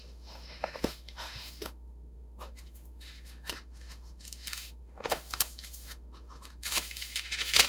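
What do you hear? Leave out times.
Sheets of paper rustling and crackling in short, irregular strokes as they are handled and shuffled.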